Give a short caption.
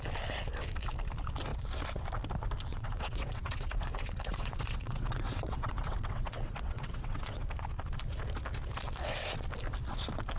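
Close-miked eating sounds: a hand squishing and mixing oily biryani rice, with wet chewing and mouth smacks. Many small sharp clicks run all through, over a steady low hum.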